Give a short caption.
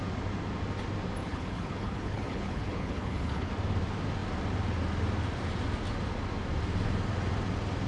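Steady street traffic noise with a low hum underneath.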